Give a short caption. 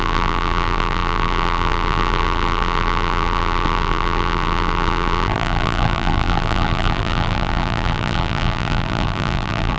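Case backhoe loader's diesel engine running steadily at close range.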